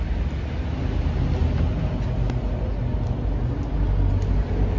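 Low, steady rumble of road traffic, growing a little louder about a second in.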